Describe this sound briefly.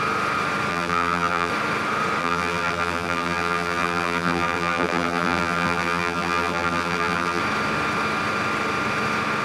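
Large diesel engines of a Volvo EC950 excavator and a haul truck running steadily as the excavator loads the truck, a constant high whine over a low engine drone.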